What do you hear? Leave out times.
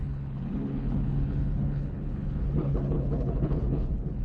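BMW F80 M3 Competition's twin-turbo inline-six, Bootmod3 Stage 1 tune, running under way with a steady exhaust note.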